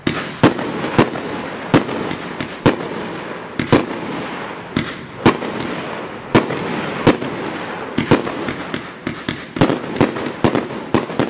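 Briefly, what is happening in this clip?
Hallmark Extravaganza 200-shot compound firework cake firing.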